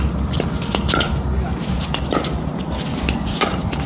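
A pickleball rally: hard paddles popping a plastic ball back and forth, four sharp hits about a second and a quarter apart.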